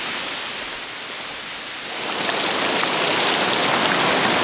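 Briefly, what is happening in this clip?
Water rushing and splashing over limestone cascades: a steady, even wash.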